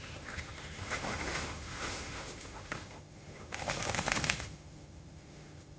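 Large Labrador–English Mastiff cross getting up and climbing out of a plastic paddle pool, the water sloshing and splashing around him. A second, louder burst of splashing comes a little after halfway.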